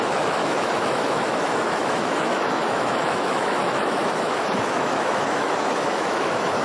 James Bay ambience - lake - distance of 50m from the shore
Inside a pine boreal forest - Quebec, Canada.
lake, exterior, canada, outside, background, pine, forest, outdoor